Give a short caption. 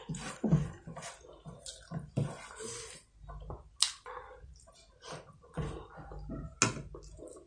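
Close-up eating sounds: a person chewing mouthfuls of rice and mutton curry and mixing the food by hand on a plastic plate, heard as a run of irregular soft clicks and mouth noises.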